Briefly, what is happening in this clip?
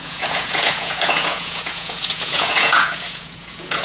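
Plastic Pustefix bubble-solution tubes being handled and set down on a table: scattered light clicks and knocks of plastic on the tabletop, with some rustling between them.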